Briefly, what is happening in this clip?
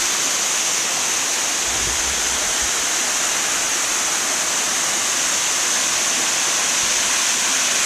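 Waterfall pouring into a pool.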